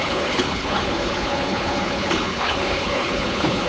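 CP-330 cold-press pizza dough opening machine running with its press head down on the dough: a steady mechanical hum, with a few faint clicks.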